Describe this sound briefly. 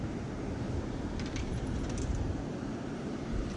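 Steady rush of water pouring through the concrete dam spillway, with low wind rumble on the microphone and a few faint small clicks.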